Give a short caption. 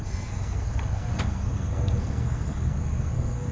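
Low rumble of road traffic.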